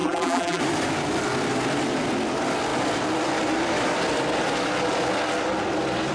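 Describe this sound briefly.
Dirt late model race cars running laps on a dirt oval: a loud, steady drone of several V8 race engines at speed.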